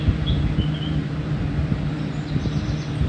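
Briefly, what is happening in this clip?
Steady low hum and background noise.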